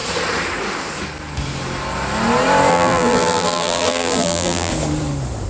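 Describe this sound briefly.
A Jeep Cherokee drives down a snowy trail and passes close by.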